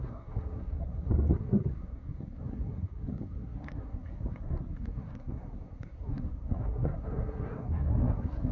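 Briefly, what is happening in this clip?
Wind buffeting the microphone: a steady low rumble that swells and eases, with a few short knocks and rustles scattered through it.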